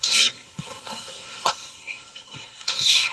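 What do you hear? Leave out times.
Metal spatula stir-frying fenugreek leaves in a wok.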